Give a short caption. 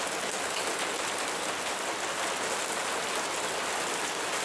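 Steady rain falling, an even, unbroken wash of rain.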